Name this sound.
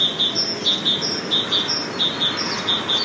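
bird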